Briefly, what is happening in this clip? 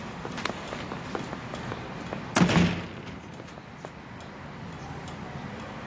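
A few clicks and knocks.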